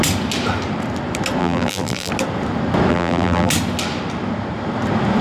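Suppressed .22 LR CZ 457 Pro Varmint bolt-action rifle firing: a few quiet, sharp cracks spaced roughly two seconds apart, with smaller metallic clicks of the bolt being worked between shots. A steady ventilation hum runs underneath.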